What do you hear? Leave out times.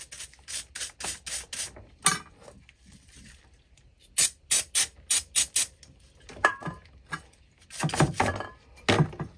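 Plastic-bristle brush scrubbing an oil burner's electrode and nozzle assembly wet with choke cleaner.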